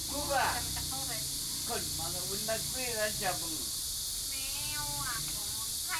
Shanjia, New Taipei City - Chat
Women workers （Work taking care of the elderly in Taiwan）from abroad chatting, Sony PCM D50 + Soundman OKM II
桃園縣 (Taoyuan County), 中華民國, June 2012